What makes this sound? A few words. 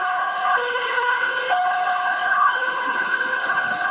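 ambulance siren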